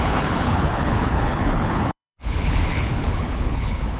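Steady road traffic noise, tyres on a wet road, cutting out for a moment about halfway through.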